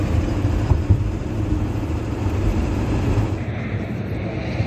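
Steady low road and engine rumble heard inside the cab of a moving converted-ambulance truck. About three and a half seconds in, it gives way to lighter, hissier outdoor noise.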